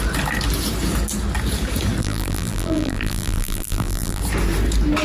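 Popcorn being grabbed by hand from plates and eaten: scattered rustles, light clicks and crunches.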